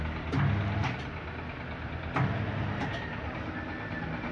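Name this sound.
tyre changer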